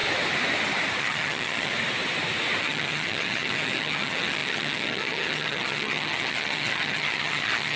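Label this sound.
waterfall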